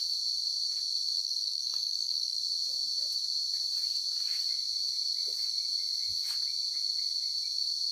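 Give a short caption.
A steady, high-pitched chorus of insects that never lets up. Faint rustling of footsteps through leafy undergrowth comes and goes beneath it.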